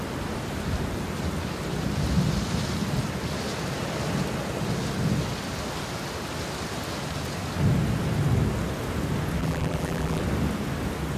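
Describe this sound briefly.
Heavy rain falling steadily, with thunder.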